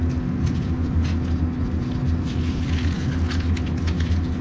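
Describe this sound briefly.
Sterile surgical gloves being handled and pulled on over their paper wrapper: a run of small crackles and snaps of paper and glove.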